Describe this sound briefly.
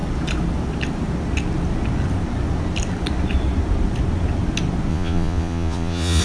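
Close-miked eating of instant curry noodles: wet chewing with scattered small mouth and utensil clicks.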